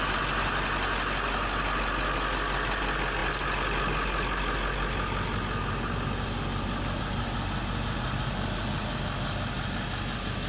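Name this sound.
diesel engine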